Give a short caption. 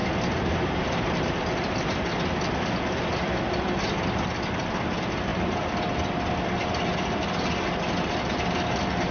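Scania L94UB bus engine and road noise heard from inside the cabin of the moving Wright Solar bus: a steady rumble with faint engine tones that rise in and fade out as it drives.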